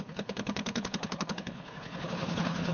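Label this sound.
diesel engine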